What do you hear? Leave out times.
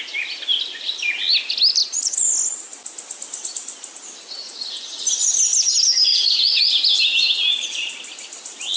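Birdsong: long phrases of rapid chirps and trills, with short pauses between the phrases.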